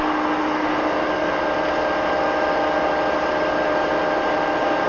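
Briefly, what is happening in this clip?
Cincinnati 2ML horizontal milling machine running under feed, its cutter milling a keyway along a metal shaft with oil coolant flooding the cut.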